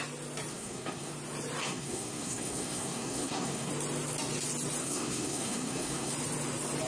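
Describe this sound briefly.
Aloo paratha sizzling in oil and ghee on a non-stick tawa, with a metal spatula scraping and tapping against the pan several times as it presses and turns the paratha.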